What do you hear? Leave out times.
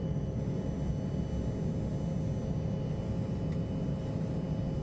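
Cabin noise of an Embraer 175 regional jet on its takeoff roll and initial climb: its turbofan engines at takeoff thrust give a steady drone with a faint high whine.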